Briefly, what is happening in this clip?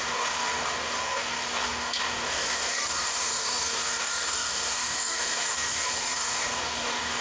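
Grizzly mill-drill running a roughing end mill that cuts pockets into a metal exhaust-manifold spacer plate: a steady motor and gear whine with cutting noise.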